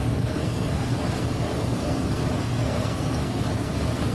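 Steady low background rumble, with a couple of faint light clicks.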